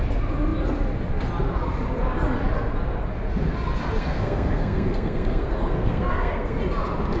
Laoximen Station, Shanghai - walking in the Station
walking in the Laoximen Station, Binaural recordings, Zoom H6+ Soundman OKM II
Huangpu, Shanghai, China, 28 November 2013, ~13:00